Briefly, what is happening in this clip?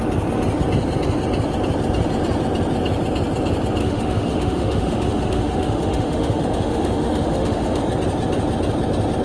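Class 47 diesel locomotive 47802 idling steadily while standing, its Sulzer twin-bank 12-cylinder engine running at a constant, unchanging level.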